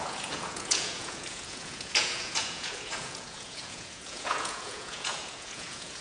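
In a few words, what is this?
footsteps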